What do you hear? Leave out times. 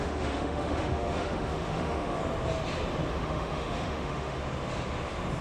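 Metrowagonmash metro train running at speed in a tunnel, heard from inside the car: a steady loud rumble of wheels on rails with a faint wavering whine.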